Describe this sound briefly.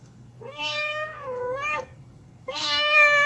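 A mother cat meowing over and over to call her kittens. The first calls are short and come at an even pace.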